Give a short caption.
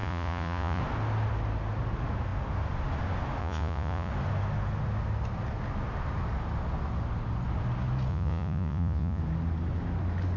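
City street traffic heard from a moving bicycle: car engines pulling away, their pitch climbing and dropping several times as they shift gears, over steady tyre and road noise.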